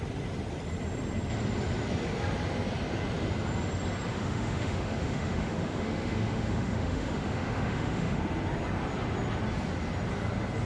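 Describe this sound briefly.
Steady hum of city traffic.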